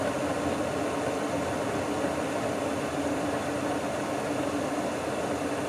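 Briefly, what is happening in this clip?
Bryant gas furnace running just after a normal ignition: gas burners lit and the exhaust blower on, making an even whoosh with a steady low hum.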